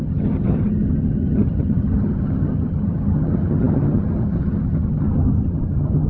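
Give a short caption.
ATV engine running under way, its note rising and falling a little with the throttle, over a steady low rumble.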